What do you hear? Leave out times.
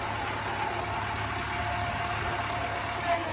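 An engine idling steadily, with a constant whine held over the low running hum.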